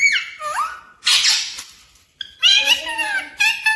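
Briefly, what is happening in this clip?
Rose-ringed parakeet (Indian ringneck) chattering: quick strings of calls that slide up and down in pitch.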